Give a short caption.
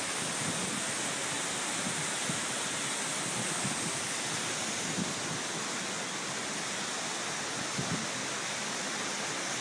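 Waterfall pouring down a rock face into a pool: a steady, unbroken rush of falling and splashing water.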